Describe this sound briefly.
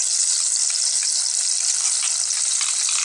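Wet masala paste of blended tomato, green chilli, cashew and melon seeds frying in hot oil, a steady sizzling hiss with scattered small pops.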